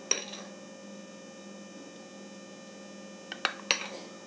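Metal spoon clinking against a glass bowl: one clink a third of a second in and three more close together near the end, each with a short ring, over a steady faint electrical hum.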